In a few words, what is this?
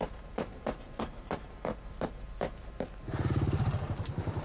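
footsteps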